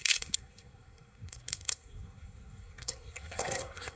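A knife scraping and cracking a piece of crab to clean it, with a few sharp scrapes and crunches in quick clusters. Near the end a short metallic ring as the cleaned crab goes into a steel bowl.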